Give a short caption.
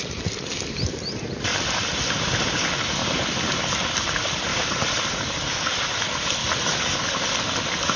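Quail gravy simmering in a pot over a wood fire, bubbling and popping with many small ticks.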